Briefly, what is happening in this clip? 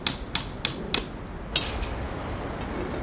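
A tent peg being hammered into the ground.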